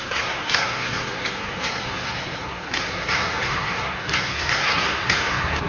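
A string of short hisses and scuffs, a few a second, from aerosol spray-paint cans and feet on a gritty concrete floor. Near the end comes a louder splash as paint thrown from a bucket hits the wall.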